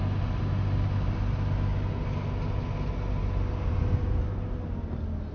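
New Holland combine running at working speed as it pulls up alongside a grain wagon: a steady engine drone with faint high whines from the machine.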